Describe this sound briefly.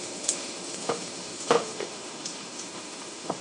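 Egg-dipped, meat-stuffed green chili peppers frying in oil in a frying pan, a steady sizzle with many small pops of spitting oil.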